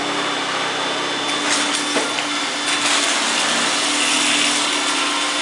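iRobot Roomba S9+ robot vacuum running steadily as it cleans: a constant hum under a hiss of suction, with a light knock about two seconds in.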